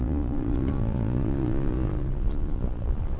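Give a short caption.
C7 Corvette Grand Sport's 6.2 L LT1 V8 at full throttle on track, rising in pitch through the gears again and again, with breaks in between where it comes off throttle. Heavy wind and road rumble sit under it throughout.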